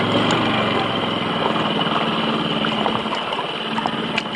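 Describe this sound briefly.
Water lapping and splashing against a paddle board close to the microphone, with small clicks throughout.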